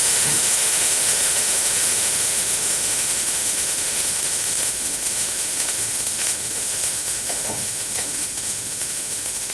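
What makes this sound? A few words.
frying food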